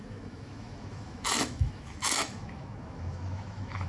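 A man tasting wine with two short airy breaths through the mouth about a second apart, then a faint low hum near the end.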